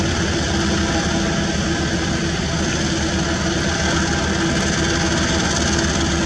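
Diesel engine of a HAMM single-drum road roller running steadily at an even speed as the roller drives forward, with a deep rumble.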